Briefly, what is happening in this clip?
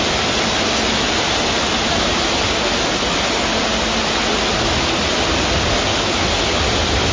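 Fountain water rushing and splashing steadily, a continuous even hiss.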